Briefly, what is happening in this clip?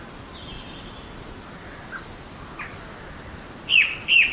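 Songbirds chirping over a steady background noise.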